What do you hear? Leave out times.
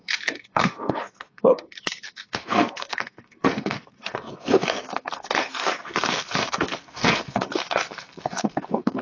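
Plastic wrapping crinkling and tearing on a sealed trading-card hobby box as it is opened and a plastic-wrapped mini box is pulled out, with cardboard scraping and handling.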